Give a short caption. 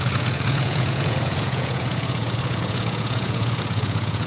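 Seven-cylinder 800 cc VM R7 radial engine of a giant-scale RC Stearman PT-17 biplane running in flight, with the propeller turning.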